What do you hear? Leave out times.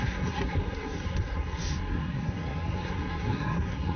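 A steady low rumble of car engines idling.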